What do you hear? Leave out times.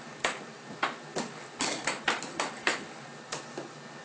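Air hockey puck clacking against the plastic mallets and the table's rails in a fast rally.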